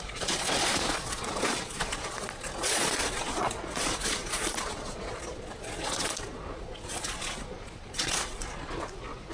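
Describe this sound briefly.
Footsteps crunching and rustling through dry leaves and brush at an uneven pace, with a deer being dragged over the leaf litter.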